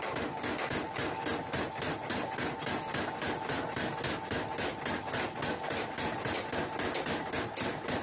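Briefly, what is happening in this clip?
Motor-driven mechanical forging hammer pounding hot leaf-spring steel in rapid, steady blows, forging a golok (machete) blade, with a hand hammer striking on an anvil alongside.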